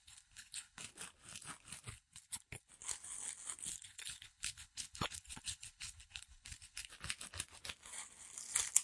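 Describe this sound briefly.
Plastic toilet-brush bristles scratched and brushed right at a microphone, giving a dense, crisp scratchy crackle made of many quick strokes, with a couple of brief pauses.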